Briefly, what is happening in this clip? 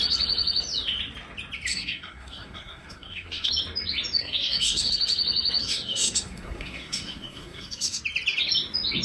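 European goldfinches twittering and singing.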